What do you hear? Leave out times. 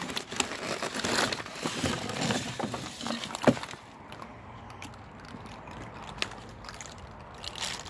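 Styrofoam packing blocks and crumpled packing paper being pulled apart and shifted by hand inside a cardboard box.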